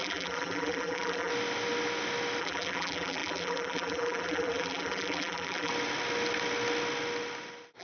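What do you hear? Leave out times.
British Rail Class 92 electric locomotive's electrical equipment humming: a steady whine at one unchanging pitch over a constant hiss.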